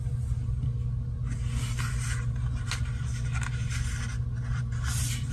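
Paper rustling and light rubbing as a sticker sheet is handled and a sticker is pressed onto a journal page, in a few short spells over a steady low background hum.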